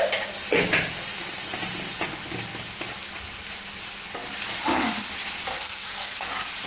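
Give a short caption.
Onion-tomato masala sizzling in a frying pan.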